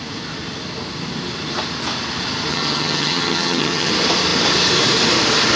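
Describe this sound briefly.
Diesel railcar express train approaching and passing close by, the sound of its diesel engines and wheels on the rails growing steadily louder as it comes alongside.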